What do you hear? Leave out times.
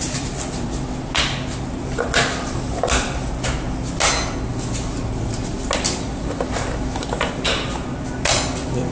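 Othello discs clicking as they are set down and flipped on a plastic board, mixed with presses of a game clock's buttons: about twenty sharp, irregular clicks.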